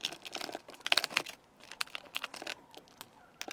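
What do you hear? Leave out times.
Small screws being handled and driven into a plastic RC car chassis with a screwdriver. Scattered light clicks, taps and scraping of the metal tool against plastic, with a few sharper clicks.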